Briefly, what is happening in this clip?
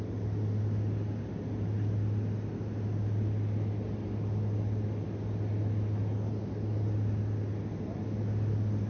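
Cabin noise of a Harbin Y-12E twin-turboprop on descent.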